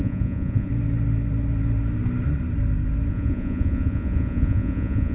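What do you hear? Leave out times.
A sport bike's engine heard from a camera mounted on the bike, running at low revs with small wavers in pitch.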